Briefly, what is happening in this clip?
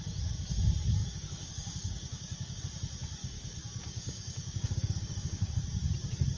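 Outdoor ambience: a steady high insect drone over a low, uneven rumble.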